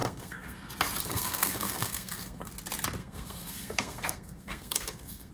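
Paper sticker sheet rustling as it is handled, loudest right at the start, then a planner sticker peeled off its backing and pressed onto the page, with small crinkles and ticks throughout.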